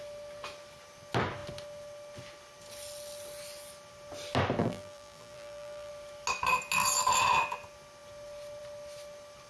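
Steel parts knocking and clinking against a Land Rover Series front half shaft held in a bench vice as a spacer and seal collar are worked onto it. Two sharp knocks come about a second and a half and four seconds in, then a quick run of ringing metal clinks, over a faint steady tone.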